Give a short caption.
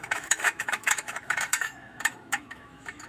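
Hammer striking a freshly cut square steel tube: runs of quick, sharp metallic clinks with short pauses between.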